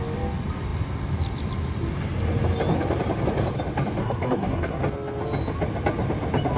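Caterpillar crawler bulldozer running: a heavy, steady diesel rumble with scattered clanks and knocks.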